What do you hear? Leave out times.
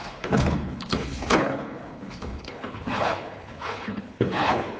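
A key turning and rattling in an apartment door lock, with a run of sharp clicks and knocks.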